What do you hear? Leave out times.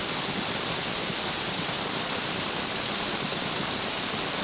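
Supercharged V8 engine of a dragster running on a pit warm-up, heard as a loud, steady wash of noise that overloads the phone's microphone.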